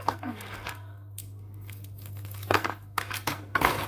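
Handling noise of a beaded bracelet being picked up and moved close to a phone's microphone: crinkly rustling and small clicks in a few short bursts near the start and again in the last second and a half, with a quieter gap between. A steady low hum runs underneath.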